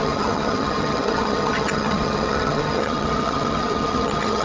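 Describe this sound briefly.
Steady hiss and faint hum.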